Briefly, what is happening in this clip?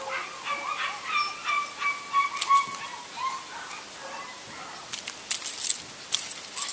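Seven-week-old German Shepherd puppies whining, with high, wavering, drawn-out cries, while they are held.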